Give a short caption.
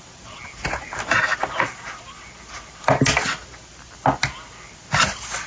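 Buttons on an AcuRite weather radio's keypad being pressed, giving short clicks in a dozen or so quick runs.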